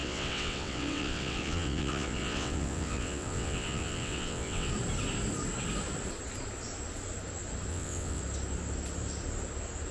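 Insects keep up a steady, high-pitched trill, joined for the first six seconds or so by a lower pulsing chirp, over a low rumble.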